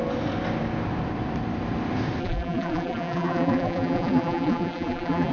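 An NYC subway train horn ends on a short held low note, the loudest sound here. Then comes the steady rumble of an Alstom R160A-2 subway train approaching through the tunnel, growing gradually louder.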